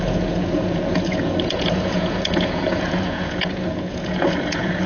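Steady road noise from a bicycle riding on a wet road past slow traffic, with a steady low hum. A handful of sharp, irregular clicks cut through it.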